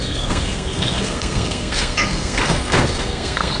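A few soft clicks of a metal spoon against a small ceramic bowl as a baby is spoon-fed, with a faint high bird chirp in the background.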